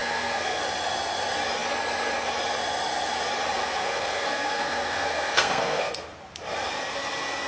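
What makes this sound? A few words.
rushing noise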